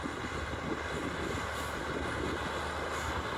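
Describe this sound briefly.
Self-propelled crop sprayer's engine running steadily as it drives across the field spraying, growing gradually louder as it approaches.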